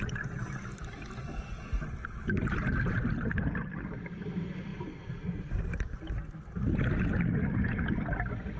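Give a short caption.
Scuba regulator breathing heard underwater.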